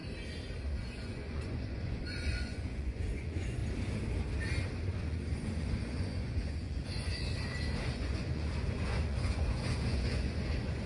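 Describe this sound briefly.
Wheeling & Lake Erie stone train's hopper cars rolling past close by: a steady low rumble of steel wheels on rail, broken by short high-pitched wheel squeals several times.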